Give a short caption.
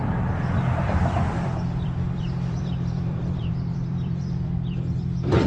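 Diesel engine idling steadily while steel clamp-on pallet forks are worked onto a skid steer's loader bucket.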